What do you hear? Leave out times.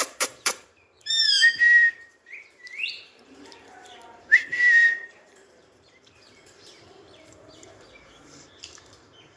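Pet parakeet calling.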